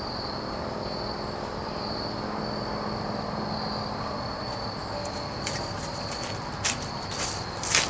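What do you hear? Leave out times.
Insects, crickets or katydids, trilling in one steady high-pitched drone.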